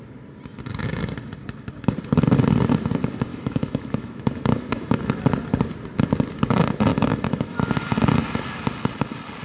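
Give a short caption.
Aerial fireworks display: shells bursting one after another in quick succession, with rapid crackling between the booms.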